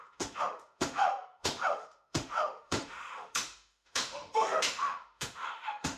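A staged beating: a fast run of slaps or punches, roughly one every half second, each followed by a short pained cry.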